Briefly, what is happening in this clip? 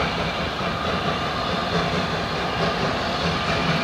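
Hunslet Austerity 0-6-0 saddle tank steam locomotive working steadily as it approaches, with steam hissing from its open cylinder drain cocks. The sound stays loud and even.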